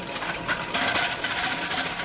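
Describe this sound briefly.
A model 6508 plastic granulator grinding plastic petri dishes: a dense, continuous clatter and crackle of plastic pieces being chopped and thrown around the cutting chamber.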